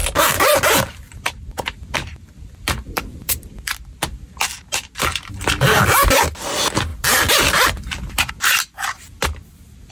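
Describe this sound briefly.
Close-miked handling sounds of small items being packed into a pouch and a car's console compartment: many sharp taps and clicks, with stretches of scraping and rustling.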